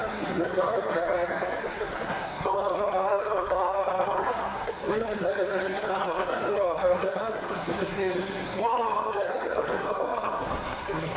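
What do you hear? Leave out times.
Men's voices talking indistinctly, with no clear words.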